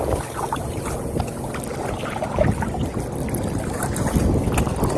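Wind buffeting the microphone over small waves lapping against shoreline rocks, a steady rumbling rush that swells and eases.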